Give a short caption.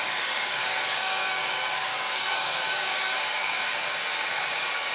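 Helen of Troy 1.5-inch hot-air styling brush running steadily: an even rush of blown air with faint, steady motor tones, unchanged as the brush is worked through a beard.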